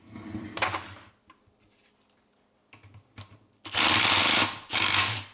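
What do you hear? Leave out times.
Cordless impact driver hammering the cylinder-head bolts of a 16 hp Briggs & Stratton Vanguard V-twin loose, in several separate bursts.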